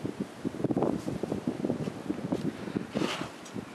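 Wind buffeting a camera's microphone: an uneven low rumble with rapid irregular thumps, easing near the end.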